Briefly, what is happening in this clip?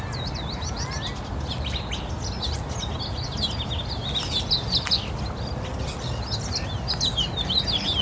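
Recorded birdsong: many small birds chirping and twittering throughout, over a steady low rumble.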